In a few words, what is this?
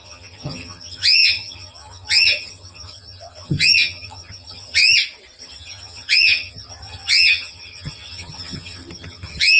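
animal chirp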